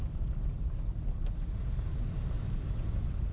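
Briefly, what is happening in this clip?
Steady low rumble of a car driving on a rain-soaked road, heard from inside the cabin: engine and tyre noise with the hiss of wet pavement.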